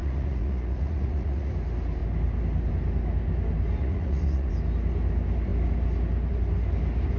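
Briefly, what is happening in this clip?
Steady engine drone and road rumble heard inside a heavy truck's cab while cruising on the highway.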